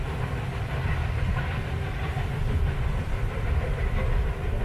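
Steam train of locomotive 434.2338 and vintage carriages running away along the track, a steady low rumble of the train on the rails.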